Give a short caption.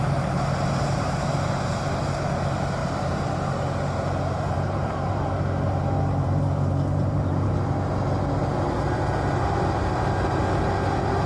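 Massey Ferguson Cerea 7278 combine harvester running steadily while threshing.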